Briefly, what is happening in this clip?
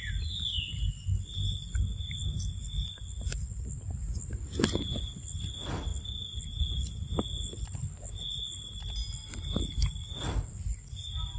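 Outdoor ambience: an insect drones in repeated pulses of one high, steady note over a constant low rumble on the microphone.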